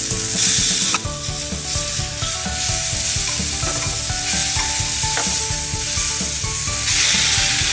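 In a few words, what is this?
frying food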